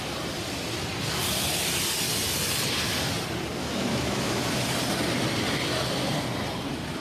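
Mark VII soft-touch automatic car wash spraying water over the car, heard from inside the cabin. A loud hiss swells for about a second and a half, about one and a half seconds in, over a steady low rumble.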